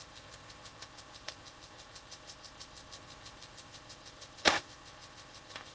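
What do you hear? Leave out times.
Compound bow being shot.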